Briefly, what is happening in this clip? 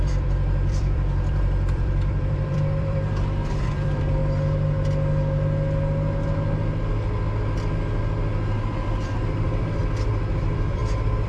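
Valtra N91 tractor's diesel engine running steadily under ploughing load, heard from inside the cab.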